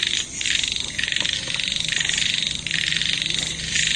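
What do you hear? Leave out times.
Frogs calling.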